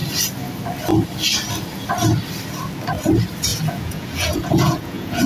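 Spatula scraping and knocking against a non-stick pan as chowmein is tossed and stirred: irregular soft knocks and scrapes, about one or two a second.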